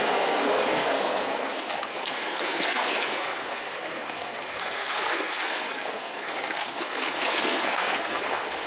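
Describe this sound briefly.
Sea waves washing over and draining off shoreline rocks.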